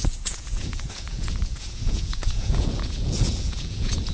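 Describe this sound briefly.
A runner's footsteps on a grassy, muddy trail, a steady run of footfalls picked up by a body-worn camera.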